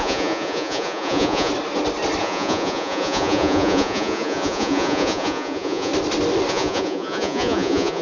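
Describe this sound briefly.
Passenger train running at speed: a steady rumble with the clatter of the carriages' wheels on the rails.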